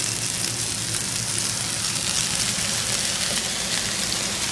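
Zucchini fritters sizzling in melted butter on a hot griddle pan as their second side cooks: a steady frying hiss with small crackles.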